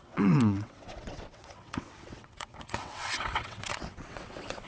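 Handling of a plastic-wrapped Blu-ray steelbook case: light clicks, small knocks and crinkly rustling of the plastic as it is turned in the hand. About half a second in there is a short, loud sound that falls in pitch.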